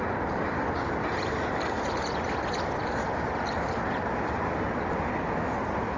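Steady outdoor background noise, with a few faint short high chirps about one and a half to three and a half seconds in.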